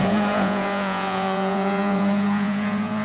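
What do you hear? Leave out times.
Peugeot 106 rally car's engine held at a steady high pitch as the car drives past at stage speed.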